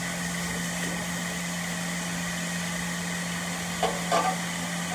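Vegetables (squash, zucchini and onion) cooking in butter in a stainless steel skillet on high heat, giving a faint sizzle over a steady low appliance hum. About four seconds in there are two or three short metal clinks as a spoon is laid down against the pan.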